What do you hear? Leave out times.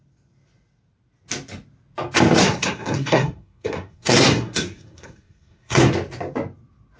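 Cordless drill/driver driving screws into pine boards, running in repeated bursts with short pauses between them.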